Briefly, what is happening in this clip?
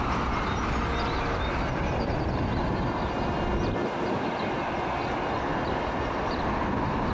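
Outdoor background noise.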